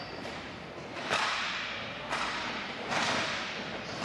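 Sharp cracks from roller hockey play, sticks, puck and boards, about four in the span, each echoing through the large indoor rink.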